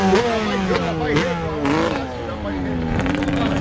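Yamaha Banshee's two-stroke twin with aftermarket pipes, ridden hard in a wheelie. Its engine note sinks steadily in pitch as the rider backs off, with a few quick rises and falls of the throttle.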